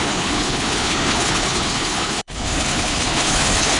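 Steady hiss of typhoon rain and wind, with no distinct events. About two and a half seconds in the sound cuts out for an instant, then comes back a little louder for the rest.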